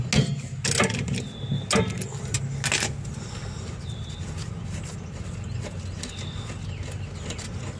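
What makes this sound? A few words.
ratchet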